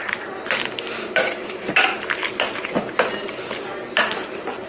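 A plastic ladle stirs chunky vegetable and ground-beef stew in a ceramic slow-cooker crock. The ladle knocks against the crock about eight times, at slightly uneven intervals, with the stew swishing between the knocks.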